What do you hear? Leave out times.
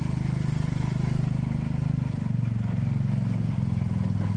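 The single-cylinder 16 hp Tecumseh OH160 engine of a 1970 Sears Suburban lawn tractor running.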